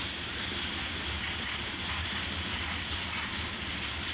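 Freight train's covered hopper cars rolling past, a steady rumble and rattle of steel wheels on rail.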